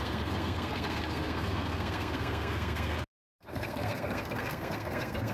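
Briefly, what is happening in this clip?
Old kerosene-burning tractor engines running. First comes a steady low hum.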